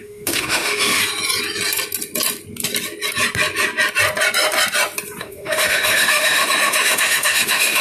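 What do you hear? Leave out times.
Wire whisk beating gravy in a metal skillet: a fast, steady scraping rasp of the wires against the pan.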